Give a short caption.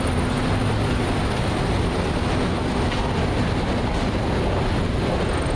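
Steady hum of road traffic: a constant low rumble and noise with no distinct events.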